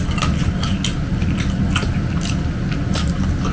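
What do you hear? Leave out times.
Close-up chewing and biting of freshly fried chicken, with many small crisp crunches.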